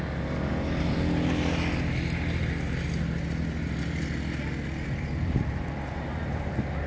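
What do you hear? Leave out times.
Royal Enfield Meteor 350's single-cylinder engine running steadily while riding, with road and wind noise.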